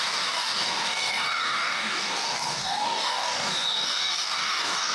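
Crowd of players and spectators shouting and cheering, echoing in a large gymnasium during a volleyball rally.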